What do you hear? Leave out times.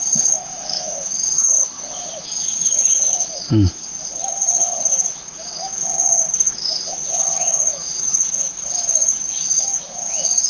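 Spotted doves cooing in short low phrases, repeated over and over: a wild dove answering a caged decoy. Under them runs a steady high-pitched insect drone.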